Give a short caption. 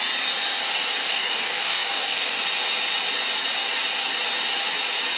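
Hand-held hair dryer blowing to dry wet watercolour paint.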